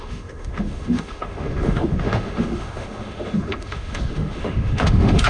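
Wind buffeting the microphone over a low rumble of open-water boat ambience, with scattered light taps and knocks and a sharper knock about four and a half seconds in.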